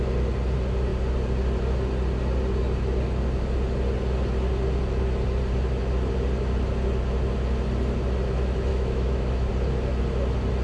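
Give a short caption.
Heavy tow truck's diesel engine running steadily, with an even low hum that does not change in pitch.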